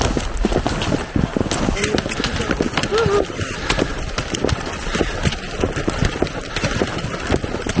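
Ski tourers skinning uphill on snow: a run of irregular clicks and knocks from ski poles planting and skis with touring bindings stepping along, several a second, over the swish of skis sliding.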